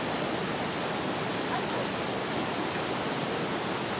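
Rushing water of a shallow rocky river running over stones and small rapids: a steady, even hiss.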